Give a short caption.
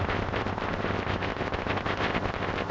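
Steady, loud wind rush over the onboard camera of a Talon FPV fixed-wing plane in cruising flight.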